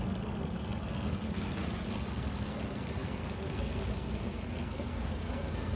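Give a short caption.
Classic Mopar drag cars' engines idling with a steady low rumble, swelling slightly now and then as a car is blipped or rolls past.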